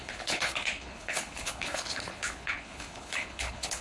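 Foil seasoning sachets crinkling and crackling in hands as sauce is squeezed out of them onto instant noodles, a run of short irregular crackles, loudest a little under a second in.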